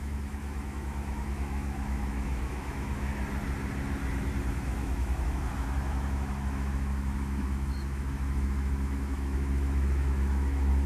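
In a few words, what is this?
mechanical rumble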